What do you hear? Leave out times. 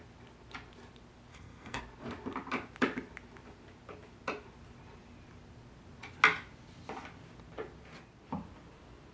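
Scattered clicks, knocks and short rubs of hand assembly work: a hand screwdriver turning screws into the metal fittings of a wooden furniture case.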